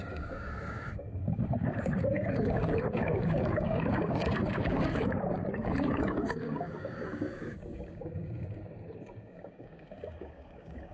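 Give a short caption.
Scuba breathing heard underwater through a regulator: a short hissing inhale.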